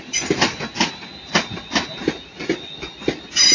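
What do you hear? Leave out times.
A London Northwestern Railway Class 350 Desiro electric multiple unit rolling slowly over pointwork.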